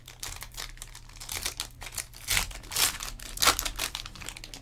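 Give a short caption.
Foil wrapper of a Panini Elite Extra Edition Baseball card pack being torn open and crinkled by hand.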